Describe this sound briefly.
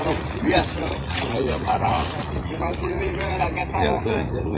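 Indistinct voices of people talking, over a steady low background rumble.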